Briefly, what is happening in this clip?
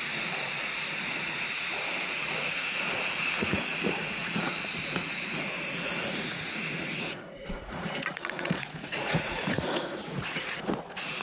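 Aerosol spray paint can hissing as paint is sprayed onto a tree trunk.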